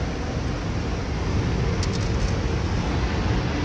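Steady, even background rush with a low hum, like a fan or air handler running, with a few faint light clicks about halfway through.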